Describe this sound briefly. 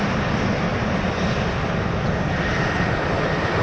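Airbus A330 twin-engine jet airliner rolling for takeoff.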